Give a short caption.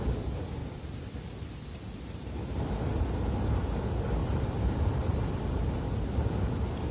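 Vehicle engines with a low, wind-like rumble.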